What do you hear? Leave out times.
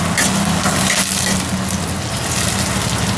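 Chopped onions, green chillies and curry leaves sizzling in hot oil in a steel pan, with a steady low hum underneath.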